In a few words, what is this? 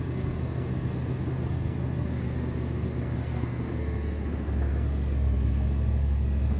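excavator engine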